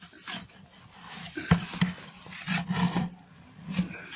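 A wooden stick churning a thick, wet mash of fish waste and jaggery in a plastic drum while fish amino acid is being mixed: irregular squelching and sloshing, with a sharp knock a little under two seconds in and another about four seconds in.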